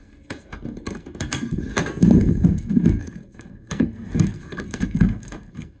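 Irregular clicks, knocks and low thumps of a vacuum and its cord being handled and plugged into a wall outlet, with no motor running. The thumps come in two clusters in the second half.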